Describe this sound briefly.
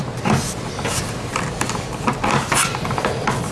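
Hand screwdriver turning small screws into the foam tail of an RC jet: irregular light clicks and creaks with handling rubs.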